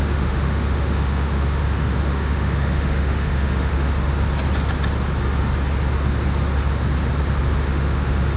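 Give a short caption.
Steady low rumble with a hiss, unchanging throughout, with three faint short ticks.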